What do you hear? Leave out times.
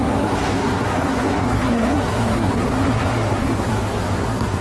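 Hard-tipped Surface Pen stylus tapping and stroking across a tablet's glass screen.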